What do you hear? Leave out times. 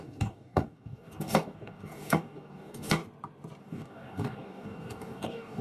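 Steel cleaver chopping pumpkin into cubes on a wooden cutting board.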